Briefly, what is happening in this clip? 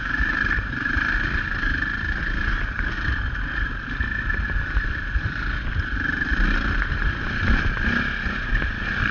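KTM dirt bike engine running steadily under way over a rough dirt track, with a constant high drone. Wind buffets the microphone, and bumps from the track come through as irregular knocks.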